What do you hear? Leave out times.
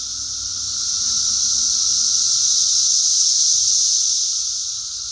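A chorus of periodical cicadas (Brood X) in the trees.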